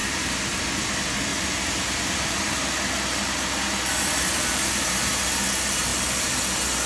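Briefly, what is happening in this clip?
Sawmill machinery running steadily, a dense mechanical noise with a faint hum.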